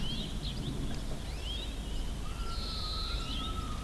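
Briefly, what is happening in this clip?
Countryside ambience.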